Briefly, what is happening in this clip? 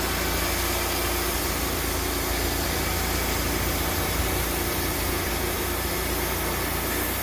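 Engine of a portable band sawmill running steadily, with no change in speed.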